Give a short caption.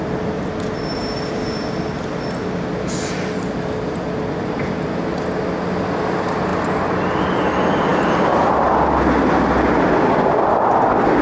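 Outdoor street noise.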